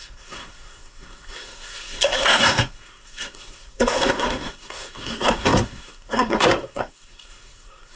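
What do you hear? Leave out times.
Stones and gritty dirt being scraped and shifted by hand.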